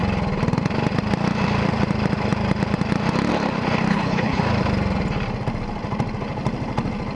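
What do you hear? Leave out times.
Onboard sound of a caged racing kart's small single-cylinder engine, running at a steady high speed.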